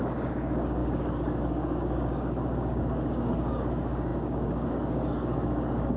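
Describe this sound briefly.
A commercial fishing boat's engine running steadily: a low, unchanging drone with a steady hum.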